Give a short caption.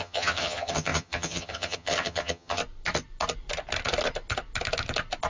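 Computer keyboard typing: a fast, continuous run of key clicks with no pauses, a few clacks louder than the rest.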